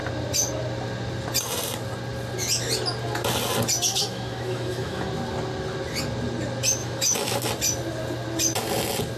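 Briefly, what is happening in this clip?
Stick welder tack-welding a steel wire-mesh panel.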